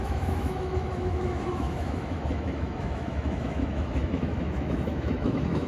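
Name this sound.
train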